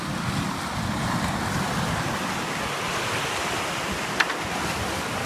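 Sea waves breaking and washing over rocks at the shoreline, a steady heavy rush with wind buffeting the microphone. A single sharp click stands out about three-quarters of the way through.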